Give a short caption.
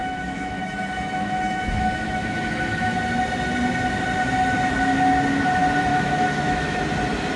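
Newag Griffin EU160 electric locomotive pulling away under power: a steady electrical whine of several tones, with a lower tone rising in pitch as it gathers speed.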